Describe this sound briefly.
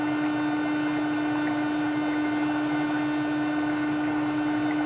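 HoMedics foot spa running its bubble jets: the motor hums steadily at one low pitch, with water bubbling and churning in the basin.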